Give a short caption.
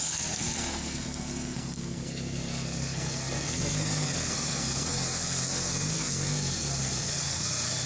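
Suzuki Vitara SUVs driving through deep mud, their engines revving up and down as they work through the ruts.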